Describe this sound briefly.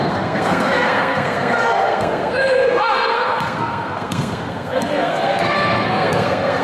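A basketball being dribbled on a hardwood gym floor, with players and spectators calling out indistinctly over it.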